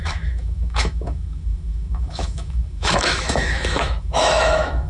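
Pages of a hardcover cookbook being turned and the book handled, with a louder slap and rustle of paper about three seconds in and another rustle about a second later.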